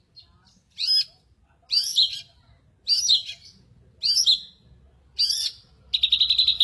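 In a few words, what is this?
songbird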